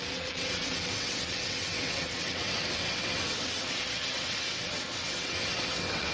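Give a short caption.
Fadal 4020HT vertical machining center's spindle running on a dry run without cutting, a steady machine hum over constant hiss.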